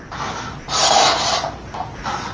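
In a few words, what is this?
pencil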